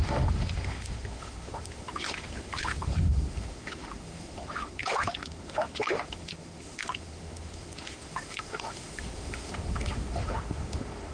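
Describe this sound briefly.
Lake water lapping and splashing at the shoreline.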